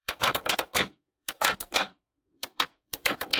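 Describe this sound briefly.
Small magnetic balls clicking and snapping together as a column of them is set onto a magnet-ball slab.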